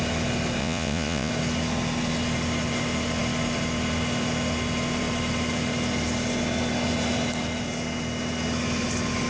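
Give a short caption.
John Deere 6320 tractor's diesel engine running steadily under load, driving a Normand inverted snowblower that is throwing snow through deep drifts.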